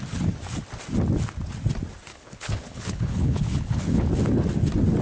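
Running footsteps through grass and undergrowth, about three strides a second, with a handheld camera jostling and rumbling on the microphone; there is a short lull about one and a half seconds in.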